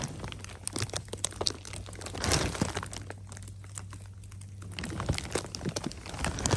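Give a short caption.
Crinkling rustle of a plastic raincoat sleeve with crackling of pine needles and forest litter as a hand works around the base of a mushroom.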